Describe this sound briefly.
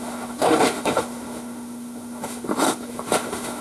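A small cardboard package being handled and opened by hand: a few short crackles and rustles of packaging.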